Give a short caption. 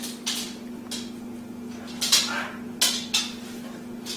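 Miniature schnauzer puppy playing on a hardwood floor: an irregular run of quick clicks and scuffles from its claws and paws, mixed with small puppy whimpers.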